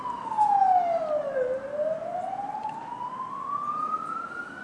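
Police car siren wailing as it passes: the pitch falls slowly to a low point about one and a half seconds in, then climbs back up over about three seconds.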